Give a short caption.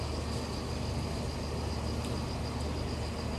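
A boat engine running with a steady low drone, unchanging in level.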